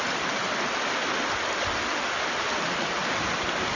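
Fast, shallow river rushing over stones and riffles: a steady, even rush of water.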